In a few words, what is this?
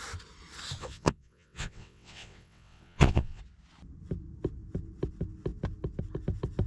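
steering gear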